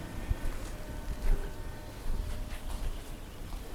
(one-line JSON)
{"title": "Quai de Bourne, Pont-en-Royans, Frankrijk - Breakfast on Clock", "date": "2013-07-05 08:19:00", "description": "Preparing breakfast on clock in Hotel de leau. Bonne Appetit. (Recorded with ZOOM 4HN)", "latitude": "45.06", "longitude": "5.34", "altitude": "201", "timezone": "Europe/Paris"}